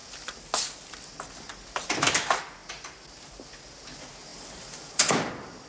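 A room door being handled: a few latch clicks and rattles, then a loud thud about five seconds in as it is shut.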